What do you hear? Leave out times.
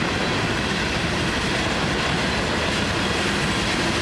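Freight cars of a long Florida East Coast freight train rolling past close by: steel wheels running on the rails in a steady, loud stream of rumble and clatter.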